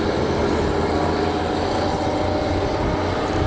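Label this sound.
train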